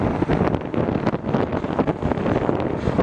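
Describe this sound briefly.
Kick-scooter wheels rolling fast over asphalt and paving stones, a continuous rough rumble, with road traffic mixed in.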